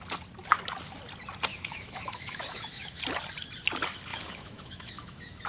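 Water trickling and dripping, with a few short separate splashes, as a gillnet is handled at the side of a canoe.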